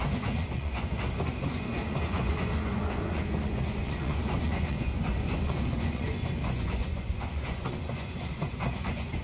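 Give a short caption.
Bangladesh Railway intercity passenger coaches rolling past close by: a steady rumble of steel wheels on the rails with repeated clickety-clack from the rail joints.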